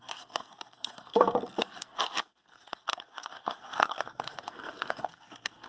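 Hands handling a cardboard flashlight box and its clear plastic tray: irregular crinkling, rustling and small clicks as the box flap is opened and the plastic insert is drawn out, with louder handling about a second in and near the end.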